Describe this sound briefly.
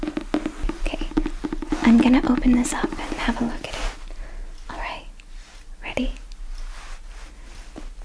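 A soft voice humming a held note and whispering.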